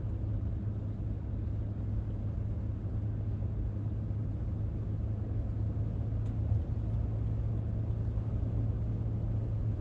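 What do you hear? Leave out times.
Car driving on a highway: a steady low rumble of road and engine noise.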